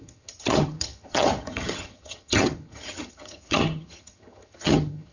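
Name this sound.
slime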